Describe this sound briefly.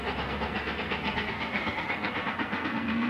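Spokane, Portland & Seattle 700, a 4-8-4 steam locomotive, running with its passenger train, with rail clatter from the cars.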